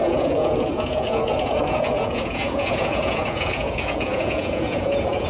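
Loaded freight wagons rolling slowly past: steady rumble of steel wheels on rails with continuous rattling and clicking from the cars.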